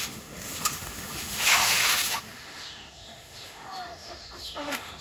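Salted shredded cabbage being squeezed and kneaded by hand in a steel bowl, giving two wet, crunchy bursts in the first half. After that, hens cluck faintly and small birds chirp.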